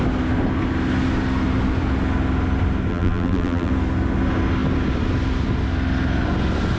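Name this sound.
motorboat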